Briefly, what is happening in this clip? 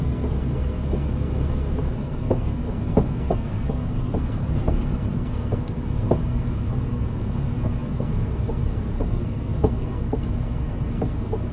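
Scania P360 truck running steadily on the road, a constant engine hum over a low rumble, with frequent irregular knocks and rattles.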